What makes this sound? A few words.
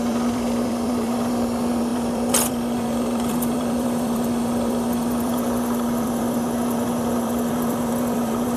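drill press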